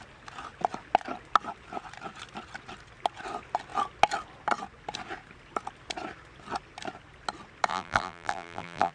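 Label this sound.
spoon stirring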